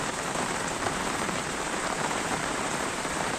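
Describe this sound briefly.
Heavy rain falling steadily onto a flooded street, an even, unbroken hiss.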